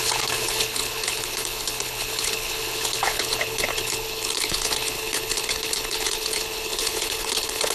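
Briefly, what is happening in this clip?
Playback noise of a worn old film print: dense, irregular clicking and crackle over a steady low hum, with a faint higher whine that comes and goes.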